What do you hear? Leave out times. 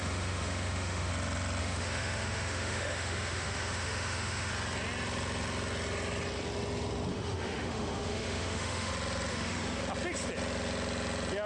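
Rigmaster APU's small diesel engine running steadily at close range, after a burned-out fuse in its fan circuit was replaced.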